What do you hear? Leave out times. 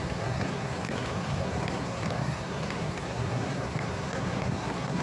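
Light rain falling: a steady hiss with many small scattered ticks of drops.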